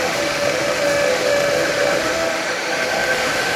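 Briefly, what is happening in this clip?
Cooling fans of a running Huawei 1288H v5 1U rack server, a steady whir with several steady whining tones over it.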